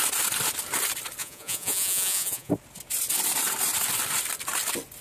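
Aluminium foil crinkling and rustling as hands wrap it around a chicken roll and twist the ends closed. The crinkling stops briefly about halfway, then picks up again.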